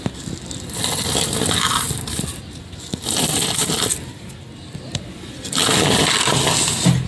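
Dry straw nesting material rustling and crunching in three bursts of about a second each, with a small click between the second and third.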